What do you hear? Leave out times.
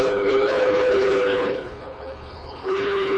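Multi-chime locomotive air horns blowing loud, sustained chords.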